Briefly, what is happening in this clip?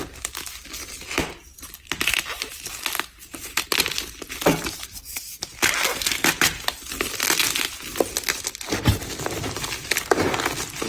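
Plain gym chalk blocks mixed with cornstarch being crushed and crumbled by hand: irregular crunches and crackles, with the squeaky give of packed cornstarch under the fingers.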